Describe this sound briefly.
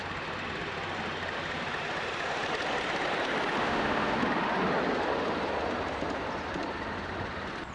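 Miniature steam train with ride-on passenger cars running close past, a rushing noise of wheels on rails and steam.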